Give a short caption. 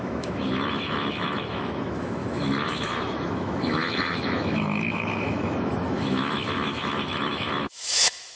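Novelty bagpipe-like wind instrument, a blowpipe feeding bulging organ-shaped bags, playing a raspy, wavering run of notes that sounds like a fart.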